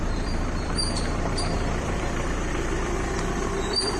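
Hyundai Creta's engine running steadily at idle as the car creeps backwards in reverse, moved on the clutch alone without accelerator. A short tap sounds near the end.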